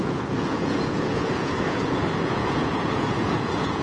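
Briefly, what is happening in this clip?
Freight train flatcars rolling past: a steady, loud rumble of steel wheels on rail.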